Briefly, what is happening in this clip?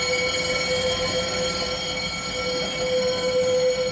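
Manx Electric Railway tramcar 6 running slowly round a curve, its wheels squealing steadily in several high tones over the noise of the running gear.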